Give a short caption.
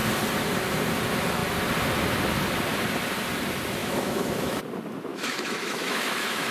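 Surf washing onto a sandy beach, with wind buffeting the microphone.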